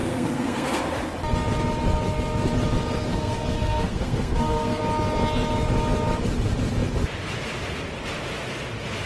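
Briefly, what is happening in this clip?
Two Indian Railways express trains passing each other at speed, heard from an open coach door.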